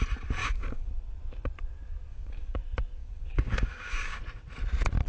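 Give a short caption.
Mountain bike on a dirt trail heard from a bike-mounted camera: frequent knocks and rattles over a low rumble of wind on the microphone.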